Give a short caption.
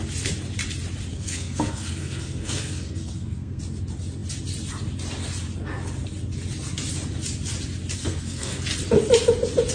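Dachshund puppy's claws clicking and scratching on a tile floor as it turns in circles, over a low steady hum.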